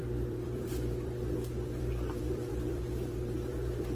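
Steady low electrical hum of a plugged-in hand-held hot wire foam cutter as its heated wire slides through XPS foam board, with a couple of faint ticks.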